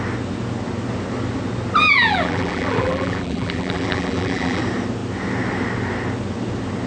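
Four-week-old Bengal kitten giving one loud, high meow about two seconds in that falls in pitch, followed by a faint short mew.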